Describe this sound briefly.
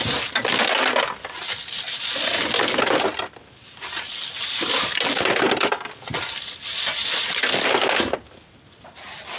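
Steel shovels scraping and digging into sand and gravel and tipping it into a wheelbarrow and onto a wire-mesh sieve, the grit and stones rattling.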